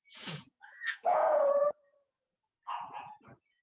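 A dog barking a few times, the loudest bark about one and a half seconds in.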